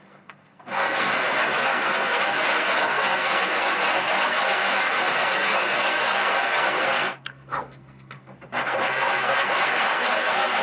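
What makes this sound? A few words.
wood sanding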